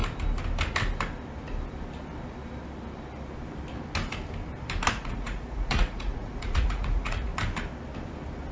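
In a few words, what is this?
keyboard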